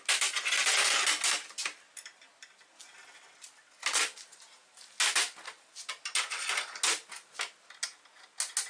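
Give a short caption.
Homemade pipe clamps being handled on a steel-topped workbench: steel pipes and red-painted clamp heads clink and rattle against each other and the bench, with wooden blocks knocked down onto it. The sound is irregular clicks and knocks, bunched into short clattering spells.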